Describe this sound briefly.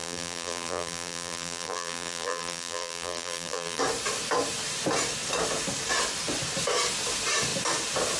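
Cooking utensils clinking, tapping and scraping against a clay mortar and a metal frying pan in irregular knocks.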